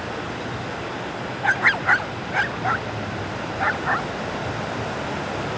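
A dog barking: a quick run of five short barks, then two more about a second later, over the steady wash of breaking surf.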